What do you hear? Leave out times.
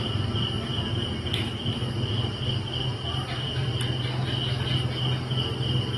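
A cricket chirping steadily, a faint high pulsing trill that runs on without a break, over a low background hum.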